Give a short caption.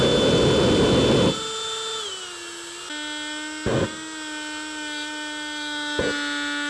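Electric ducted fan motor running with a steady high whine, overdriven on a 16-volt battery although it can barely handle 12 volts.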